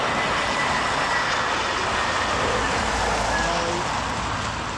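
Airbus A320-214's CFM56 turbofans at low approach power as the jet flares and touches down: a steady jet rush with a faint high fan whine, easing off over the last second or so.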